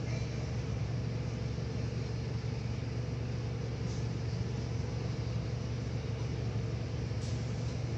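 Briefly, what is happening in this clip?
Interior of a New Flyer Xcelsior XD40 diesel transit bus standing still with its engine idling: a steady low hum.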